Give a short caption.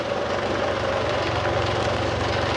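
Truck-mounted Bruks 1006 ST wood chipper running hard on its separate 720 hp engine while chipping logging slash. The heavy engine drone is loud and continuous.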